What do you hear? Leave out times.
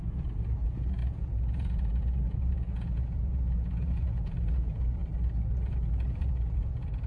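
Steady low rumble of a Mahindra vehicle's engine and tyres driving on an unpaved dirt road, heard from inside the cab.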